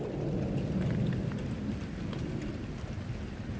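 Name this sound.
thunder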